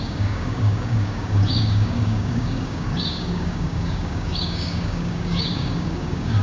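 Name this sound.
bird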